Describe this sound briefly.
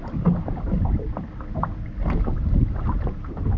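Wind buffeting the microphone over open water, with scattered small splashes and knocks as a small hooked shark is lifted from the water on its leader.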